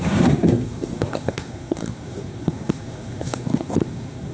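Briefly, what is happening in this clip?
Light handling noises from a toy washing machine being turned over.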